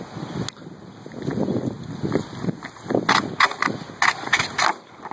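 A long wooden pole knocking and clattering on asphalt: a quick string of sharp knocks in the second half, the loudest near the end. Wind rumbles on the microphone underneath.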